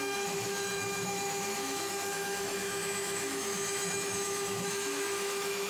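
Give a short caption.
CNC router's spindle running with a steady high whine while a ball end mill makes a contouring pass in wood. Lower tones shift and change underneath as the machine's axes move the cutter back and forth.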